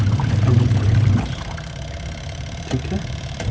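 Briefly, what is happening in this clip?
Semi-automatic washing machine's wash motor running with a steady low hum as its tub churns blankets in soapy water.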